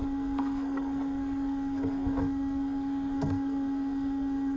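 A few short computer keyboard clicks over a steady low electrical hum, the loudest click about three and a half seconds in.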